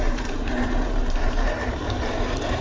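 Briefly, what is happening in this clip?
MN128 1/12-scale RC crawler's small electric motor and geartrain whirring steadily as it crawls over dirt and rock.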